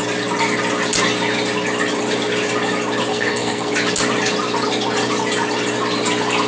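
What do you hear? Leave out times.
Baltic amber bead bracelets dropped one at a time into a glass bowl of salt water.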